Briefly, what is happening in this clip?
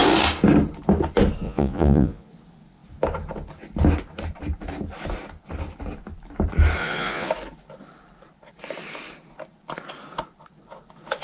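Cordless drill running, boring into a plastic inline-skate shell to widen a hole.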